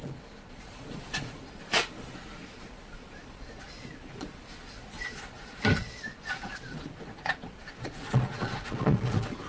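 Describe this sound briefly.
Hands and parts working inside a car door's stripped inner panel during a window regulator repair.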